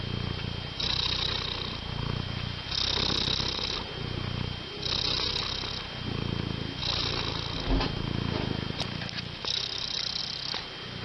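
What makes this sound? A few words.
cat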